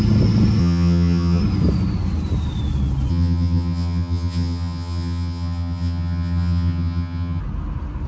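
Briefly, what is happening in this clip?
LLY Duramax 6.6 L V8 diesel with a 64mm turbo, accelerating hard, heard from inside the cab.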